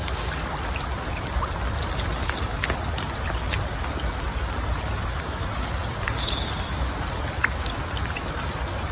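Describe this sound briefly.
Light rain falling on muddy puddles: a faint steady patter with scattered sharper single drips.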